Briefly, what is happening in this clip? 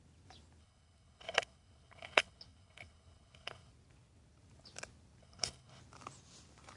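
Dog gnawing a bone, with several sharp crunches at irregular intervals as its teeth crack the bone.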